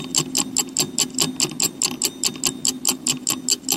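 Mechanical watch ticking, quiet, even ticks at about five to six a second.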